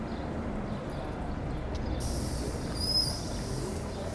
Rue Lanne, Saint-Denis, France - Intersection of R. Legion dhonneur + R. Lanne
This recording is one of a series of recording, mapping the changing soundscape around St Denis (Recorded with the on-board microphones of a Tascam DR-40).